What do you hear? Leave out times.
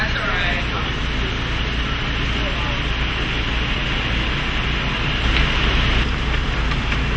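Semi-truck diesel engine running with a low, steady rumble as the tractor-trailer moves through the lot.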